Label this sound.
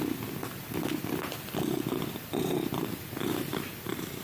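cat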